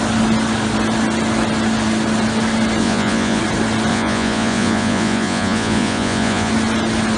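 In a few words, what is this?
motorboat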